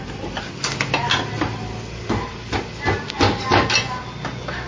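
Irregular metallic clinks and taps, some with a short ring, as a pry tool works at the seam of a Daihatsu Xenia automatic transmission case to split the housing.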